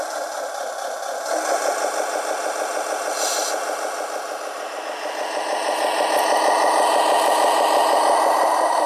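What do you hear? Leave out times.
Engine running sound from a radio-controlled model fire truck.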